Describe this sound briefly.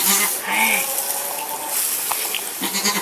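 Goat bleating briefly a few times, with soft rustling in straw between the calls.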